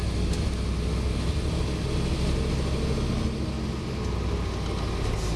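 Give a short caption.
Scania N230UD double-decker bus heard from inside the passenger saloon while under way: the five-cylinder diesel engine's steady low drone, its note shifting a few times, with a few faint clicks and rattles from the bodywork.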